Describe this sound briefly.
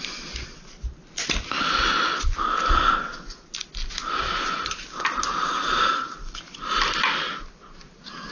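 Hand ratchet wrench being worked back and forth on engine bolts.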